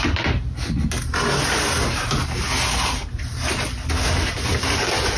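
Paper and a thin plastic bag rustling and crinkling as they are handled, in uneven swells.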